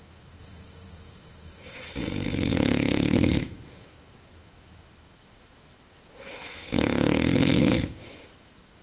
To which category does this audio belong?
Sound effects > Human sounds and actions